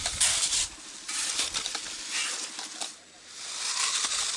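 Gravel crunching and scraping under shovels in short noisy bursts for about three seconds, then a steady hiss.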